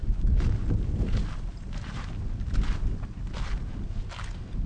Šiaulių rajonas, Lithuania - Hill of crosses